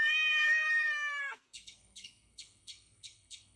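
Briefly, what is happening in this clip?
A string of separate animal calls.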